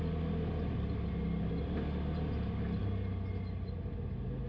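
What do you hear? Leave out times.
Polaris RZR Pro XP side-by-side's engine running steadily while the machine drives along a trail.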